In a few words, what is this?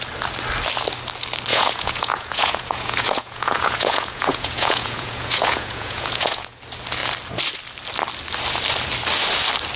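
leaf litter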